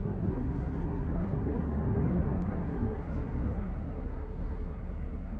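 Low rolling rumble of ice calving from the Meares Glacier, a tidewater glacier. It swells over the first two to three seconds and then slowly fades.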